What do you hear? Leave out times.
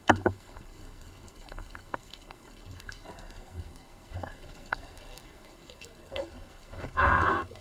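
Underwater sound picked up by a spearfisher's camera.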